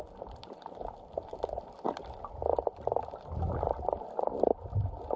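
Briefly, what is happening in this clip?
Muffled sloshing and gurgling of water around a submerged camera, with irregular low rumbles and crackling.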